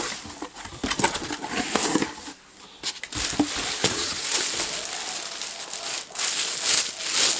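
Clear plastic bag crinkling and rustling as a bagged football helmet is handled and lifted out of a cardboard box, with scattered small clicks and taps throughout.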